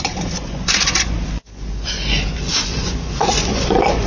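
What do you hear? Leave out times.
Small terracotta pot and its clay lid being handled, making a few light clinks and knocks of fired clay against clay.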